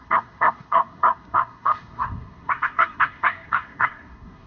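Wild turkey yelps: a steady series of about eight yelps, roughly three a second, then a quicker run of about seven higher notes near the end.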